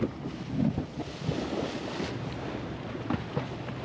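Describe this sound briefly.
Water sloshing and splashing at the shore.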